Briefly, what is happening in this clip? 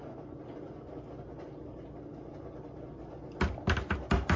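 Hands rubbing barbecue sauce over a rack of ribs in a pan.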